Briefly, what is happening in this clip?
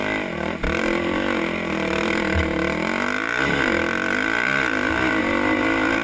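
Dirt bike engine idling steadily.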